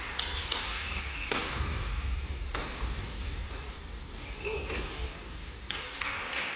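Badminton rally: rackets striking a shuttlecock, several sharp cracks roughly a second apart.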